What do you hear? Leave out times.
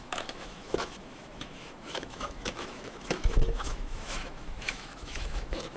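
Cardboard keyboard box being handled and opened, its lid lifted off: scattered scrapes, rustles and small knocks of the packaging.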